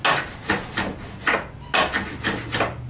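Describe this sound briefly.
A small piece of wood rubbed back and forth by hand against an abrasive surface in quick scratchy strokes, in two long spells. A couple of sharp wooden knocks follow, one of them loud.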